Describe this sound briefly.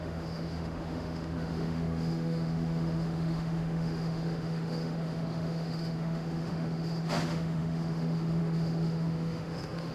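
Crickets chirping steadily, a continuous high pulsing trill, over a steady low hum.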